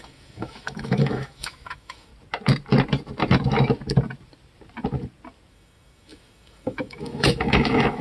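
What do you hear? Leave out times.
Irregular clicks, knocks and short scrapes of 1:50 scale diecast metal bulldozer models being handled, moved about and set down on a wooden work table.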